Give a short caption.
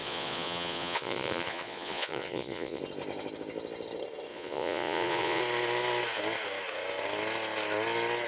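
Small gas engine of a one-man earth auger, running under load as the bit bores a post hole in the ground.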